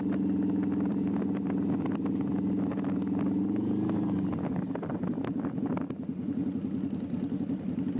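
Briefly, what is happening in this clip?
Cruiser motorcycle engine running at a steady road speed, heard from the rider's seat.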